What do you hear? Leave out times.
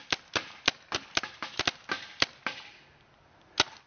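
Paintball markers firing: a few single shots.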